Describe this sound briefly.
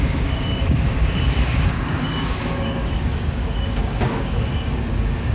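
Single-decker buses pulling away and manoeuvring, engines running.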